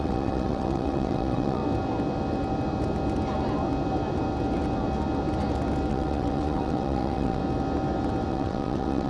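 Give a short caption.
Steady jet engine and airflow noise heard inside an Airbus A320-family airliner cabin in flight: a constant deep rush with a couple of thin, steady whining tones riding on it.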